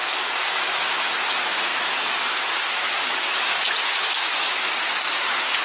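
Rain falling steadily, an even hiss, with sharper individual drop ticks coming through more in the second half.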